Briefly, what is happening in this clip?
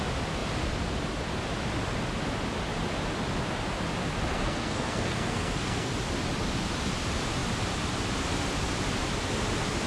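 Waterfall heard from its base: a loud, steady rush of falling water and the stream running over the rocks below it.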